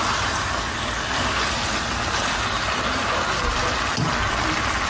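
Curry chicken pieces sizzling in a pot as a spatula stirs them, with one sharp knock about four seconds in.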